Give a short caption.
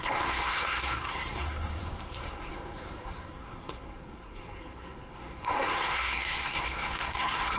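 A beagle barking in short calls.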